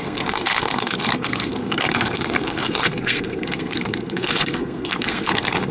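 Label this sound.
card pack wrapper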